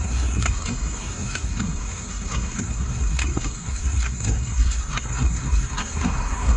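Steady high chirring of crickets or other insects, with scattered light clicks and ticks and a low rumble underneath.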